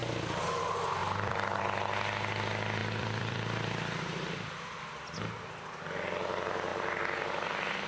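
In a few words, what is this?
truck engine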